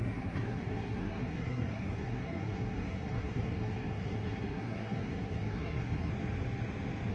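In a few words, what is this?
hum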